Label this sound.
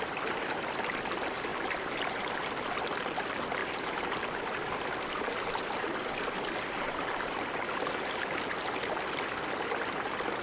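running water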